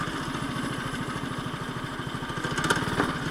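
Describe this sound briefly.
Go-kart engine running steadily as the kart is driven along the track, heard from on board, with a few brief knocks over it.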